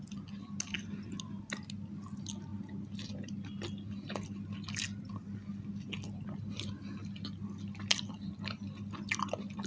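Two people chewing and biting into soft pizza, with small irregular mouth clicks and smacks, over a faint steady low hum.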